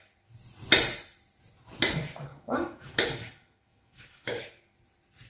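Kitchen knife slicing through a peeled tarocco orange and striking a wooden cutting board, about seven strokes at uneven intervals.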